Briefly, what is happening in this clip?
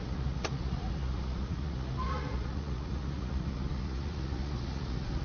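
Steady low rumble of a car's engine and tyres on a wet road, heard from inside the cabin in slow traffic.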